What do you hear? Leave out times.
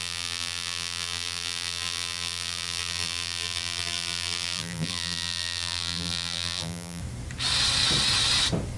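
Small electric motors of a motorized Lego Technic excavator whirring through plastic gears as they drive the boom and arm actuators.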